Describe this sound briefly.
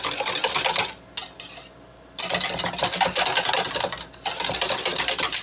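Wire whisk beating a liquid mixture in a stainless steel bowl: rapid clicking of the wires against the metal.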